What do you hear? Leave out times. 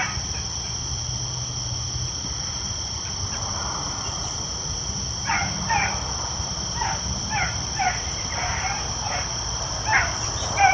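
A pack of beagles baying at a distance while running a rabbit.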